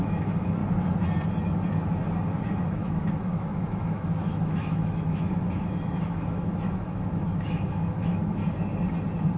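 Steady low drone of a car driving at motorway speed, heard from inside the cabin: engine and road noise.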